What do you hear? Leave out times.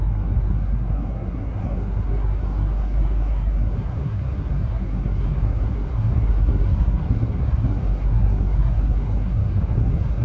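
A tugboat's engines running with a steady low rumble while it manoeuvres, swelling and easing gently as power changes. A faint steady whine runs through it.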